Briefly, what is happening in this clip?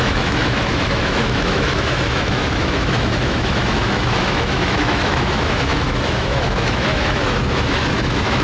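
Space Shuttle Main Engine, a liquid-hydrogen/liquid-oxygen rocket engine, firing at full steady thrust on its test stand, heard from a distance as a loud, continuous deep rumble with a hissing top that holds the same level throughout.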